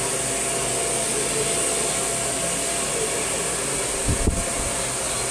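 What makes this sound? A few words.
hair dryer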